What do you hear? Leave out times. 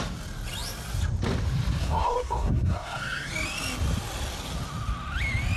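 Radio-controlled truck's motor whining up in pitch in short bursts as it accelerates again and again across asphalt, about four rising whines in all.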